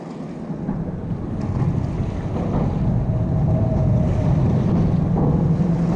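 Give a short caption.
Small waves slapping and splashing against a concrete embankment, in repeated surges, with wind rumbling on the microphone.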